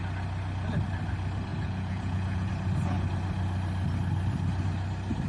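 Heavy diesel engine idling steadily, with a louder, rougher surge near the end.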